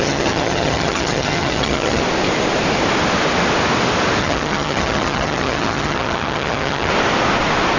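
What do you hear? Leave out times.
Steady rushing of a rain-swollen mountain stream.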